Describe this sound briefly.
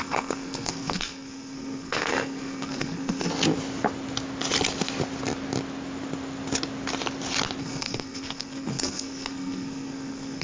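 Foil wrapper of a Furuta chocolate surprise egg crinkling and tearing as it is peeled off by hand, in irregular crackling spurts, over a steady low hum.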